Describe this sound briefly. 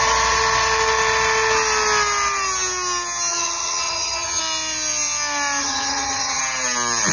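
Dremel rotary tool with a cut-off wheel cutting through an old steel heater-hose clamp: a high motor whine that sags and wavers in pitch as the wheel bites into the metal.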